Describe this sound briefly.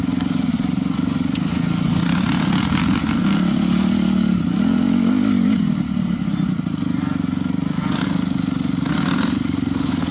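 Dirt bike engine running at low speed close to the microphone, its revs rising briefly a couple of times.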